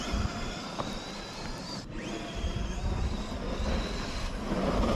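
Whine of the HSP Brontosaurus 1/10 RC monster truck's brushless electric motor as the truck drives off up the road, the pitch rising and falling with the throttle over a steady hiss. The freshly repaired rear diff is holding under power, with no slipping.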